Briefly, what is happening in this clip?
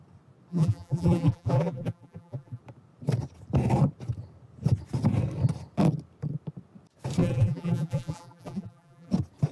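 Hand embroidery in chain stitch: a needle pierces the cloth and the thread is drawn through, making rubbing and scraping noises in irregular short bursts with silences between.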